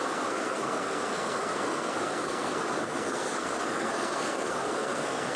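Shallow mountain stream running over rocks, a steady close rush of water.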